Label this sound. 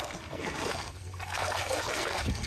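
water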